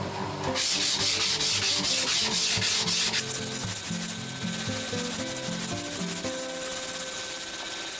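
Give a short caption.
Hand sanding of a plywood board with a sanding block.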